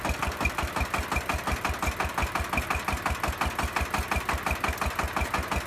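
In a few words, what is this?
motor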